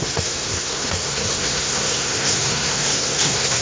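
Hands rubbing lard into flour in a bowl to make pastry: a soft, fine crumbly rustling with a few light taps, over a faint steady hum.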